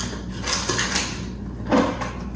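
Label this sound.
knocks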